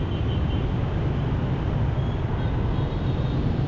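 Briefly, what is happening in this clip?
Steady road and engine rumble of city traffic heard from a moving vehicle, with several short vehicle horn toots.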